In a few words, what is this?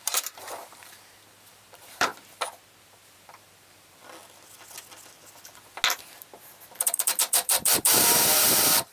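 power drill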